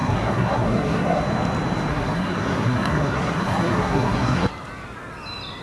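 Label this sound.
siren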